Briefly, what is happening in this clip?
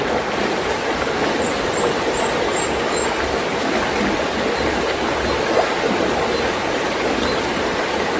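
A shallow, fast mountain river running over stones and pebbles, giving a steady rushing and babbling.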